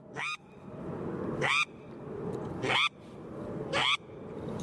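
Handheld duck call blown four times, each a short squealing note that rises in pitch, about a second and a bit apart.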